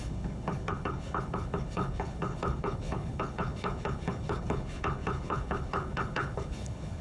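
Wax crayon drawn over paper in quick short strokes, each stroke a small tap, about five a second, stopping about six and a half seconds in.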